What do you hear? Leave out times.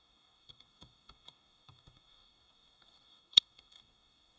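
Computer keyboard typing in faint, irregular keystrokes.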